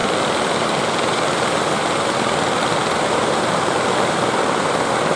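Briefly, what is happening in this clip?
Steady, unbroken mix of surf and the running engines of motorised outrigger fishing boats coming in through the waves.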